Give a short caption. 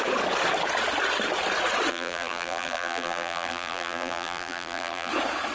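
Shallow stream water splashing and sloshing as a large fish is handled in it.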